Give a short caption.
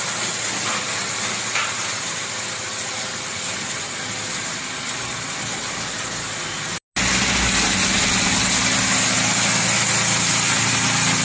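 Rhong RG-46100E plastic bottle granulator with a 37 kW motor running steadily.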